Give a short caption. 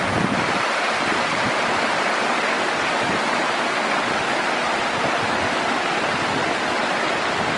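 Shallow stream running over flat rock shelves and spilling down small cascades: a steady rush of water.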